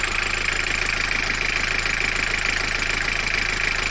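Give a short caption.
1984 Ford Tempo's four-cylinder diesel idling steadily after an overnight cold start.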